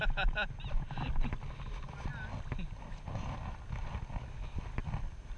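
Shallow water sloshing and splashing around the legs of a person wading, with scattered small clicks and splashes over a low rumble.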